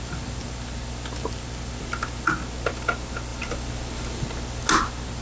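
Scattered light clicks and taps of a small screwdriver and wire being worked into the screw terminal block of a Gecko G540 stepper drive. A sharper click comes about two seconds in and the loudest one about four and a half seconds in.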